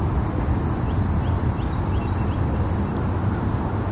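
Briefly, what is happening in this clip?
Insects droning in a steady high-pitched chorus, over a loud, even low rumble.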